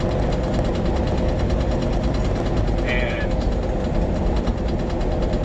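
Steady engine and road noise inside a truck's cab while driving, low and continuous.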